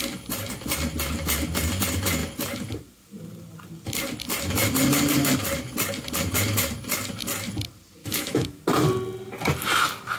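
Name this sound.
sewing machine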